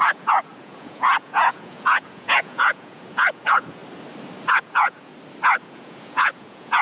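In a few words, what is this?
dog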